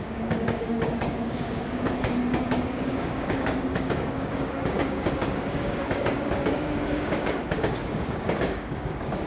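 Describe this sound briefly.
Sotetsu 8000 series electric train pulling into the platform and braking to a stop.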